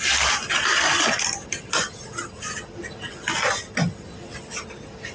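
Slate pencils tipped out of a small cardboard box, clattering onto a heap of slate pencils on a paper plate for about a second, then a few single clicks.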